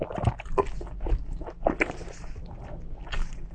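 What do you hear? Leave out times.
Close-miked biting and chewing of cooked meat: a run of irregular wet smacks and crunchy clicks from the mouth.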